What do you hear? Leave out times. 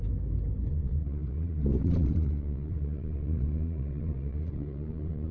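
Steady low road rumble from inside a moving road vehicle, with a few brief sharp knocks along the way.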